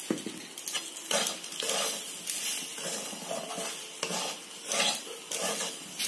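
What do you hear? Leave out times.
Metal spatula scraping and stirring roasted semolina (sooji) and pineapple around a shallow metal pan, in irregular strokes with occasional sharper clinks of metal on metal. A light sizzle underneath as the mixture fries in the ghee just added.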